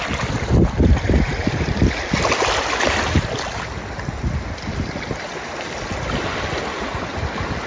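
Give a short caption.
Small lake waves lapping and washing against a rocky shore.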